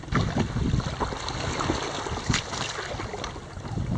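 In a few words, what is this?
wind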